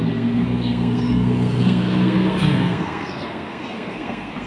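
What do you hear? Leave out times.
Motor vehicles passing.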